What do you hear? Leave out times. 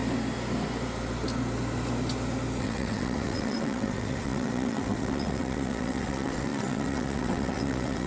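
Volvo EC210D crawler excavator's diesel engine running under load while its steel tracks clank and rattle over rocks as it climbs a ramp. The engine pitch shifts a couple of times.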